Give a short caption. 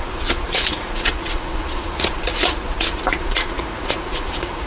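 A large tarot deck being shuffled by hand, overhand style: cards slapping and sliding against each other in a quick, irregular run of clicks.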